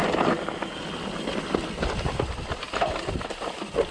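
Mountain bike rolling down a stony gravel trail: the tyres crunch over loose stones and the bike rattles with many small irregular knocks, over a low wind rumble on the microphone.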